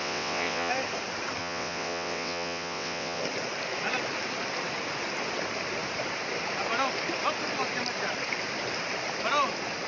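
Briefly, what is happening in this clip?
Waterfall.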